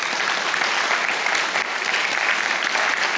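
Audience applauding, dense and steady clapping.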